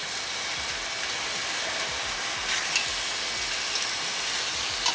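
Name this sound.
frying meat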